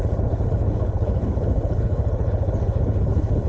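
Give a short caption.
Suzuki DR650SE single-cylinder engine idling close to the bike-mounted camera, a steady, rapid low pulsing.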